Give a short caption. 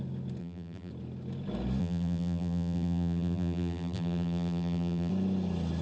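1992 Jeep Cherokee XJ's 4.0-litre inline six with a 2.5-inch straight pipe from the catalytic converter back, heard from inside the cab with the front windows down: idling.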